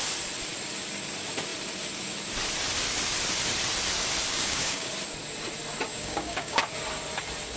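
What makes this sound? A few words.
band saw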